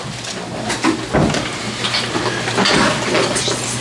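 Pages of a Bible being leafed through: paper rustling with small handling clicks and a soft low thump about one and a half seconds in.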